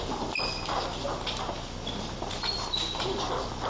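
Table tennis balls clicking on tables and bats, scattered light clicks with one sharper ringing click about half a second in, and a few short high squeaks from shoe soles on the hall floor.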